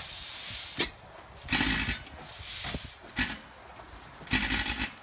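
1913 Galloway 16-horsepower single-cylinder hit-and-miss engine being started, its flywheels hand-spun. After a steady hiss, it fires with four or five loud, sudden exhaust blasts about a second apart, with hissing in between.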